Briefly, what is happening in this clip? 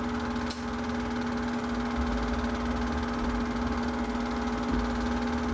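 Super 8 film projector running.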